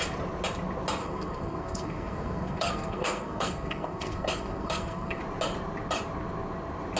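A metal spoon is clicking against the side of a saucepan as sauce is stirred: faint, irregular light ticks, roughly two a second, over a faint steady hum.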